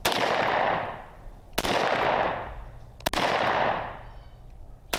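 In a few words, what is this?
pistol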